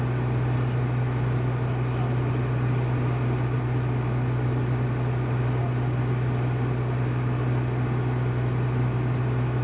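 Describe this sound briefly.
An engine running steadily at constant speed: a loud, unchanging low hum with overtones.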